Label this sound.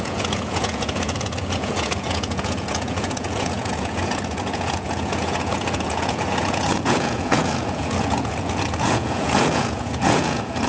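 race car engine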